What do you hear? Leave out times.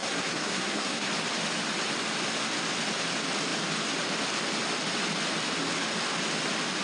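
Rain-swollen water rushing steadily down a concrete spillway chute, a full, even hiss of churning flow.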